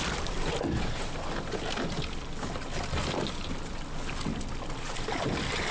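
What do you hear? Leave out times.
Scattered clicks, knocks and rattles of a wire-mesh crab pot being handled and shaken to empty crabs back into the sea, over a steady background of water and boat noise.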